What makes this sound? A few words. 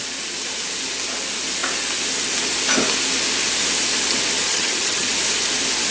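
frying onion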